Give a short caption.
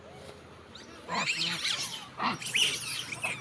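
A troop of long-tailed macaques screaming.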